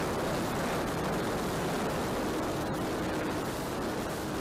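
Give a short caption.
Radio-controlled model airplane in flight, heard from its onboard camera: the propeller motor running under a heavy rush of wind over the microphone.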